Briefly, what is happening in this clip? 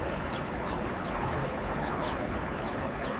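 Outdoor city ambience.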